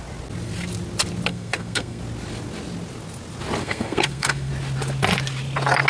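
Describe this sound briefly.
Stones knocking, clinking and scraping against each other as rocks are handled and set into a stone wall.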